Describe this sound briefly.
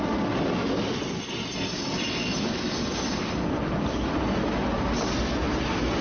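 Diesel freight locomotive air horns.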